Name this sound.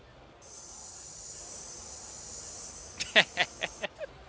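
hiss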